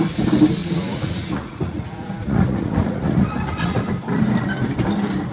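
Ivatt Class 2MT 2-6-2T steam tank locomotive moving slowly, with a hiss of steam that stops about one and a half seconds in, followed by low, uneven puffing from the engine.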